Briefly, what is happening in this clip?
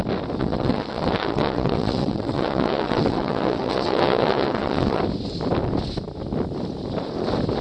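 Strong wind buffeting the microphone.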